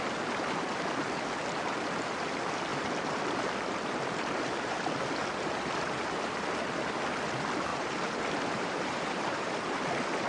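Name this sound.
river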